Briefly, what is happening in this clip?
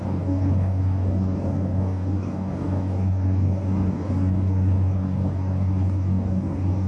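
Fokker F27's Rolls-Royce Dart turboprop engines and propellers running, heard from inside the cabin at a window seat beside the nacelle as the aircraft rolls along the runway. The result is a loud, steady, low propeller drone with a fainter hum above it.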